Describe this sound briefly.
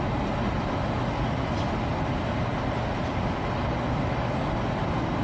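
City street traffic noise.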